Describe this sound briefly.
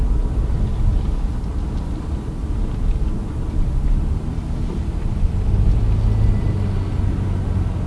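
Car driving, heard from inside the cabin: a steady low rumble of engine and tyres on the road, with the engine note rising and falling.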